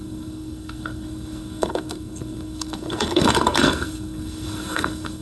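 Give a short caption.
Hard plastic toy food and oven parts clicking and knocking together as they are handled, in scattered light clicks.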